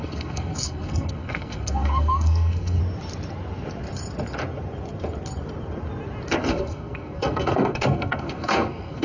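A series of sharp clicks and knocks, clustered between about six and nine seconds in, over a low steady background, with a brief low rumble about two seconds in.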